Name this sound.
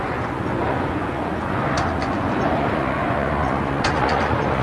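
jet airliner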